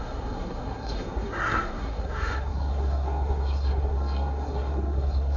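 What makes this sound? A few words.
crow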